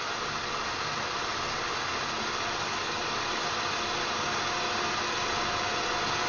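Electric stand mixer running steadily, its whisk beating a cream, condensed-milk and egg mixture; a noisy, even motor whir.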